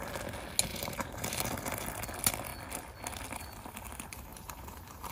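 Hot water poured from a camping pot into a stainless steel Stanley French press, a faint, steady pour with two sharp clicks about a half and two and a half seconds in.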